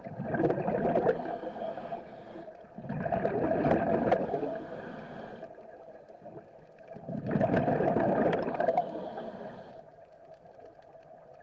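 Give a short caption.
Scuba regulator exhaust bubbles heard underwater.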